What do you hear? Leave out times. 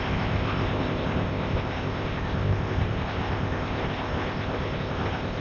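Steady, loud rumble of an aircraft in flight heard from on board: engine and wind noise that does not change.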